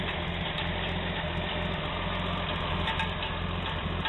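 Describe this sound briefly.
Old Chevy stovebolt inline-six engine idling steadily, with scattered light ticks over the steady low running note.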